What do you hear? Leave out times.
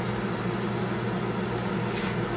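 A steady mechanical hum runs throughout, with scattered sharp clicks and taps of a metal ladle and wire strainer knocking against a pan as boiled chicken feet are scooped out.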